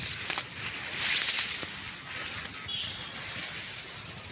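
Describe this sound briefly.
Insects chirring in one steady, unbroken high-pitched drone.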